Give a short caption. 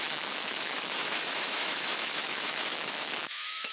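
Angle grinder with an abrasive disc grinding a steel knife blade. A harsh grinding hiss is broken several times by the motor's high whine, which climbs back to full speed each time the disc comes off the steel.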